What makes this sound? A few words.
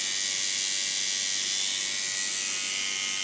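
microneedling pen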